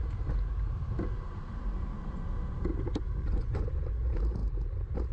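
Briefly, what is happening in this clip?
Steady low wind rumble on the microphone during a bicycle ride, with road traffic going by.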